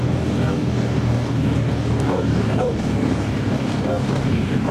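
A dog barking in several short barks over the steady running engine of the small utility vehicle being driven.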